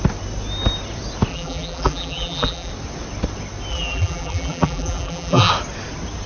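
Footsteps on a dirt path, a light tap about every half second to second, over faint bird chirps and a steady insect drone. A single short, louder noise comes near the end.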